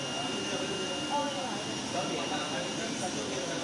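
Steady rushing machine hum of an auto-feed flatbed cutting table at work, with a thin, high, steady whine over it.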